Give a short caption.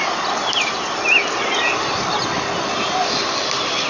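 Small birds chirping repeatedly, short high chirps coming in loose runs, over a steady outdoor hiss.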